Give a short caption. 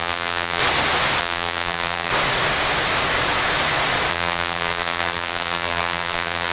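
Steady, even hiss of outdoor background noise, with no separate clicks or bites standing out.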